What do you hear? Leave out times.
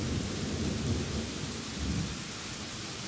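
Steady rain falling.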